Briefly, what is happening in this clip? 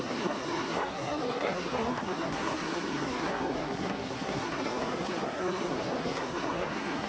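Steady noise of sawmill conveyor machinery: chain conveyors carrying sawn boards where sideboards and planks are separated, with a few faint knocks.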